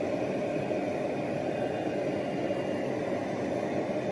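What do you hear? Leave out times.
CNC oscillating-knife cutting machine running steadily, a continuous machine noise with a faint high whine through much of it.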